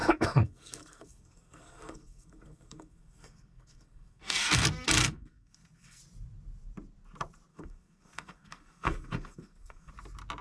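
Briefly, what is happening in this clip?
Handling noises of electrical wiring work: cable rubbing and scraping as it is pulled through metal conduit and worked into a junction box, with clicks and knocks.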